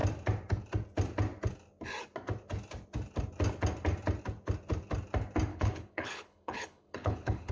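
Chef's knife rapidly chopping lime leaves fine on a wooden cutting board, about four to five chops a second, with a couple of brief pauses.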